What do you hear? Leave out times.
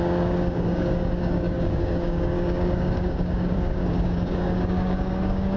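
Sportbike engine running hard at speed under heavy wind rush. Its pitch holds steady through the curves.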